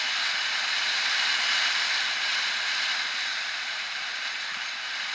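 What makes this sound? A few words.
bicycle tyres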